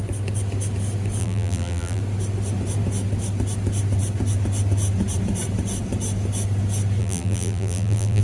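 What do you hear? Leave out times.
Faber-Castell Polychromos coloured pencil scratching on hot-press watercolour paper in quick, short, repeated shading strokes, with a steady low hum underneath.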